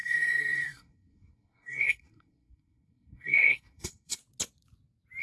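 Indian ringneck parakeet calling: one long whistled call that drops at its end, then three short calls that each rise in pitch, spaced about a second and a half apart. A quick run of three sharp clicks comes between the third and fourth calls.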